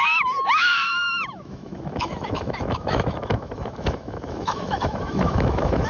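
A young woman screaming on an amusement ride: a long, high scream at the start and another near the end. In between, wind buffets the microphone and the ride rattles.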